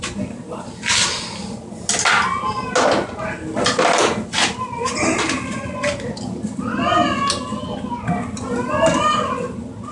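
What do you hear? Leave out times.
Hands working wires in a metal junction box: scraping and rustling as wires are twisted together and wire nuts screwed on.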